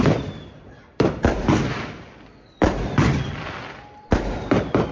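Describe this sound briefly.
Fireworks going off.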